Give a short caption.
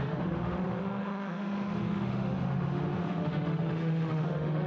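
A field of four-cylinder Pure Stock dirt-track race cars racing together, their engines overlapping and revving up and down in pitch as they go around the oval.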